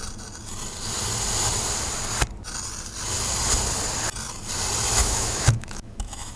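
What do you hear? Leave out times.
Kinetic sand being cut and scraped close up.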